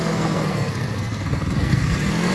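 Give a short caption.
Snowmobile engine revving up and easing off over and over.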